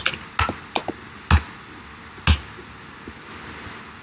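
Keystrokes on a computer keyboard: about eight sharp, irregular clicks in the first two and a half seconds, a quick cluster and then two single presses, as typed text is deleted.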